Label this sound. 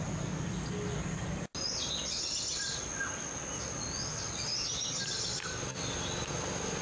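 insects and birds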